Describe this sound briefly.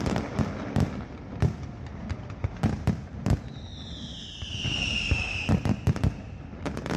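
Pirotecnia Alpujarreña aerial fireworks display: a dense, irregular run of shell bangs and crackle.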